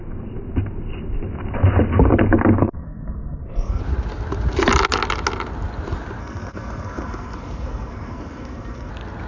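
Eastern chipmunk crunching shelled peanuts: two short bursts of rapid crackling, about two seconds in and again about five seconds in.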